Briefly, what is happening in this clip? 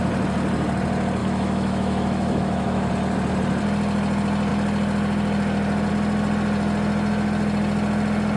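Kubota compact tractor's diesel engine running at raised throttle in a steady drone.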